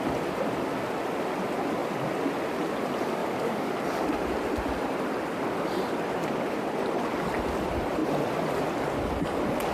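The Virgin River running steadily over rocks in a shallow, rippling stretch. Near the end come a few louder low buffets of wind on the microphone.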